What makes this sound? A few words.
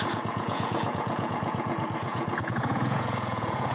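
motorcycle engine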